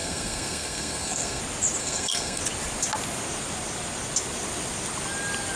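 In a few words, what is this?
outdoor ambience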